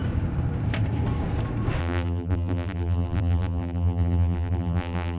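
Tram running along the track, heard from inside its cab: a steady low rumble of the wheels on the rails, with a few sharp clicks.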